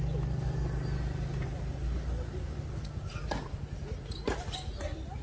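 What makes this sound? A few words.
vehicle engine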